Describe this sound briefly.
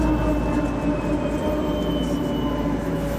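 2M62 twin-section diesel locomotive's two-stroke V12 engines throbbing as it approaches with a train of tank cars, growing louder, their tones sliding down in pitch as it passes.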